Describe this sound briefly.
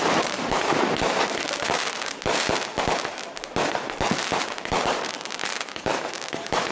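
Consumer fireworks going off in quick succession.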